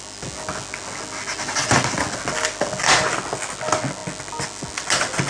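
Knife cutting through the packing tape on a cardboard box: a few sharp scratchy rasps, the loudest about two and a half seconds in, with cardboard rustling and scraping between them and more of it near the end.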